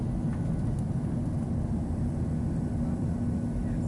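Steady engine and airflow drone of a Boeing 737-800 in flight, heard inside the cabin, with its CFM56-7B turbofans giving a steady low hum under the rushing noise.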